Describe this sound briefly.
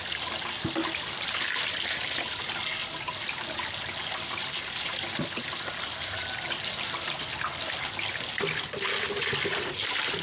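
Water trickling steadily from a PVC pipe onto wet ground, with splashes as a pot and buckets are tipped and emptied, and a few sharp knocks of the containers.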